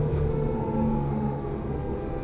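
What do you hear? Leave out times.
Running noise heard from inside a moving vehicle: a steady engine and drivetrain hum over road rumble.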